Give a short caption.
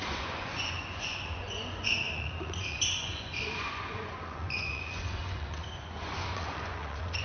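Badminton rally: sneakers squeaking in short chirps on the wooden court.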